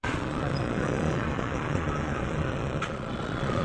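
Busy street traffic: motorcycle and scooter engines running and passing, with people talking in the background. A single sharp click about three seconds in.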